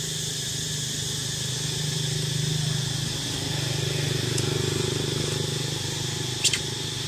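Outdoor woodland ambience: a steady high buzz and a low steady hum that grows a little louder in the middle, with one short sharp chirp about six and a half seconds in.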